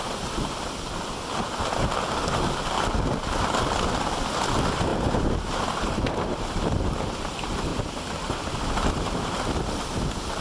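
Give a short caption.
Strong gusting wind buffeting the microphone: a loud, steady noise that swells and eases with the gusts.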